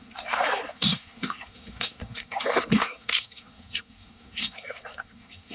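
Irregular splashes and drips of shallow muddy water, with a few sharp knocks, the loudest about a second in and around three seconds in.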